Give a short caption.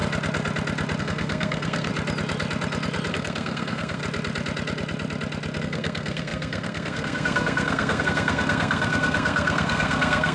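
Single-cylinder diesel engine of a Kubota RT140 walking tractor running steadily under load while pulling a disc plough through paddy mud.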